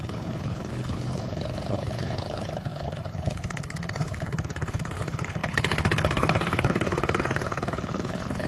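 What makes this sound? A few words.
lawn mower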